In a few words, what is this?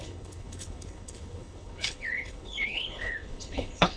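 songbird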